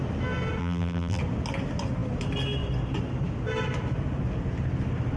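Street traffic with several short vehicle-horn toots over a steady low hum, mixed with a few sharp metallic clinks of steel utensils at the griddle.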